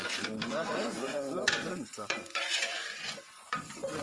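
A long metal ladle stirring and scraping through chicken biryani in a large aluminium pot on the fire, with the rice mixture sizzling.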